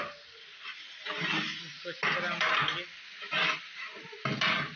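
A long-handled metal spatula scrapes and stirs whole spices through onions frying in ghee in a large metal degh. There are about five scraping strokes over a steady sizzle.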